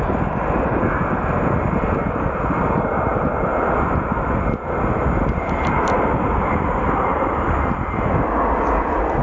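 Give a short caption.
Neos Boeing 767-300ER's twin jet engines spooling up for takeoff.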